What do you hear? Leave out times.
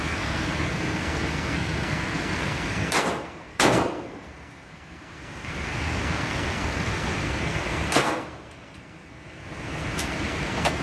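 Three gunshots in an indoor firing range.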